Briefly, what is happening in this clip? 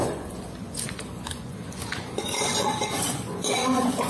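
Metal spoon clinking and scraping against a ceramic bowl while eating, in short irregular clicks.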